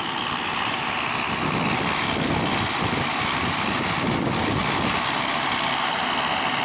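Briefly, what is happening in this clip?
Tractor engines of a John Deere 6620 and a New Holland TM120 pulling ploughs through the field, a steady engine sound that grows steadily louder as the tractors come up close.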